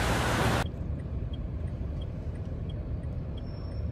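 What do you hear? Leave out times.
Steady road traffic and vehicle engine hum at a station taxi rank.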